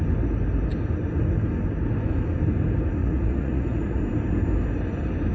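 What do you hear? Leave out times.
Steady low road and drivetrain rumble of a Nissan Leaf 30kWh driving along, picked up from beneath the rear seat with the cover off.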